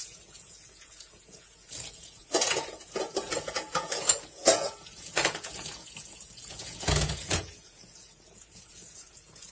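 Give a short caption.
Water splashing and sloshing in a basin as chopped napa cabbage is washed by hand, squeezed and stirred in the water.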